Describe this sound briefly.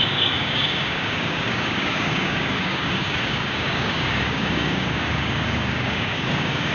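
Steady street noise of traffic passing on the wet road, mixed with a hose jet spraying water onto the pavement.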